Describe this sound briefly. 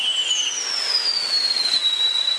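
Fireworks crackling loudly and densely without a break, with long whistles that slide down in pitch.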